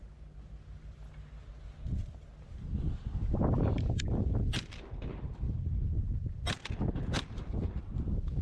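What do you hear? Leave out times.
Wind gusting over the microphone in uneven low rumbles, rising and falling over the whole stretch.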